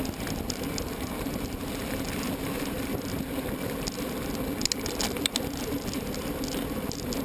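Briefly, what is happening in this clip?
Mountain bike being ridden at a steady pace: tyres rolling with an even hum, and the bike rattling over the ground.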